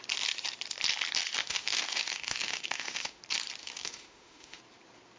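Trading-card pack wrapper crinkling and tearing as it is opened by hand, in dense crackling for about three and a half seconds. A shorter burst follows, then only a few faint ticks.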